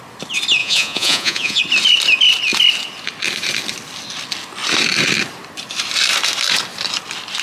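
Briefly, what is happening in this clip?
A small hand trowel scraping and crunching down through dry potting soil against the inside wall of a terracotta pot, loosening the plant's root ball. It comes in irregular strokes, some sharp and loud, with short pauses between.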